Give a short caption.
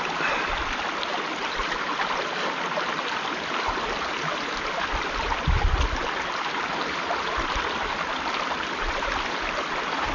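Small mountain creek with moving water, a steady rush and trickle of flowing water.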